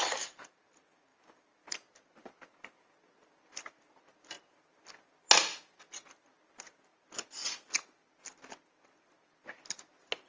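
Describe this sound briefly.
Spoon and fork clinking and scraping against a ceramic plate while eating, in scattered sharp clicks and short scrapes with quiet gaps between.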